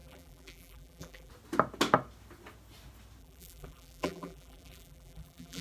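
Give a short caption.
Scattered knocks and clinks of bowls and utensils being handled on a kitchen counter.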